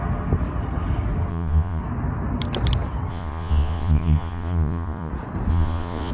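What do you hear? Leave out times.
BMW X3's power window and sunroof motors whirring faintly as they open by remote comfort-open, heard from outside the car over a low steady background rumble, with a few faint clicks.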